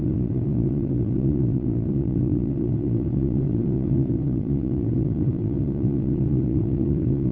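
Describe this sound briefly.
Steady cabin noise inside a Boeing 737-800 in flight: a constant low rumble of airflow and its CFM56-7B turbofan engines, heard through the fuselage, that holds level without change.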